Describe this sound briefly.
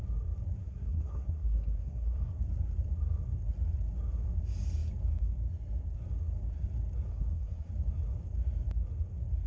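Steady low rumble of wind buffeting and road vibration on a bicycle-mounted action camera as a road bike climbs slowly.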